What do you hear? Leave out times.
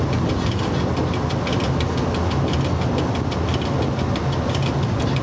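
Steady running noise of an FS E.656 electric locomotive heard from its cab at speed.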